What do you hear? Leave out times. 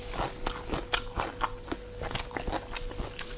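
Close-miked chewing of soft boiled dumplings: a steady run of wet mouth clicks and smacks, over a faint steady hum.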